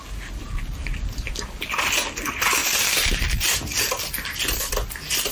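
Cat gnawing and crunching a dried fish held in its paws, close to the microphone: a dense run of wet crackling chews.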